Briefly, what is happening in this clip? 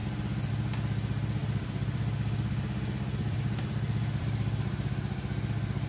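Honda Beat scooter's small single-cylinder engine idling steadily.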